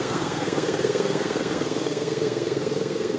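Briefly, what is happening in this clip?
An engine running steadily, a low hum with a fast even pulse.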